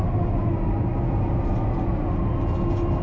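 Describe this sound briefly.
John Deere 550K crawler dozer's diesel engine running steadily while grading, with intermittent clatter.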